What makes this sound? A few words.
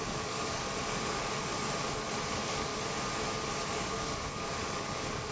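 air compressor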